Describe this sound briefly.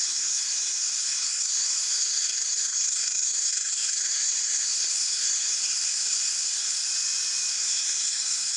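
Cordless drill boring a twist bit down into the steel bearing locking collar of a Massey Ferguson 135 rear axle, to weaken the collar so it can be split off with a chisel.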